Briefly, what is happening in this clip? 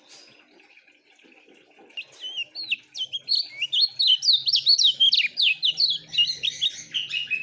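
A caged kecial kuning, a yellow white-eye, singing loud bouts of rapid, closely packed chirping notes.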